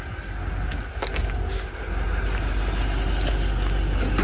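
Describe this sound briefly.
A Chevrolet C4500's 6.6-litre turbo-diesel V8 idling with a steady low hum.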